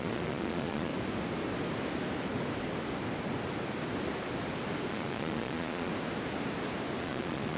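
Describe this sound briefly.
Ocean surf, waves breaking and washing up the beach: a steady rush of water noise with no single crash standing out.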